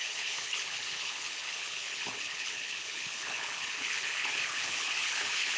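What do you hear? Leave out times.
Potatoes frying in hot oil in a kadai, a steady sizzle, with a few light clicks of a spoon on metal.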